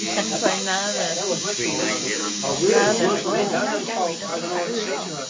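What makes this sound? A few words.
tattoo machine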